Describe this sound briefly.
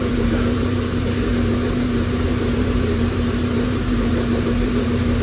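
A big electric fan running steadily: an even rushing noise with a constant low hum, unchanging throughout.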